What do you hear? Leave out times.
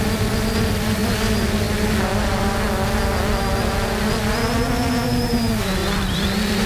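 3DR Solo quadcopter's motors and propellers humming steadily, picked up by the camera mounted on the drone itself.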